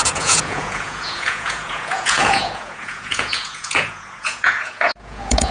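Hands handling small objects on a desk: scattered clicks, taps and light scrapes as a plastic supplement bottle is picked up, with a sharp double click near the end.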